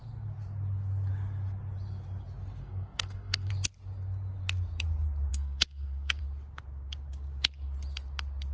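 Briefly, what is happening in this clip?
Copper-tipped bopper striking the edge of a large stone biface in flint knapping.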